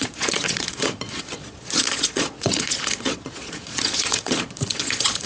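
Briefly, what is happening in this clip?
Thick, sticky, mud-like slime being pressed, torn and kneaded by hand, giving a dense run of irregular crackles and tearing sounds.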